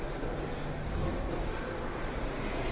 Power Station of Art, Shanghai - Erection of power lines
Construction workers are arranged exhibition, the third floor, The museum exhibition is arranged, Binaural recording, Zoom H6+ Soundman OKM II (Power Station of Art 20131130-1)